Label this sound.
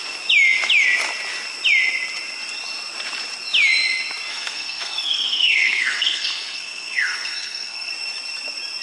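animal call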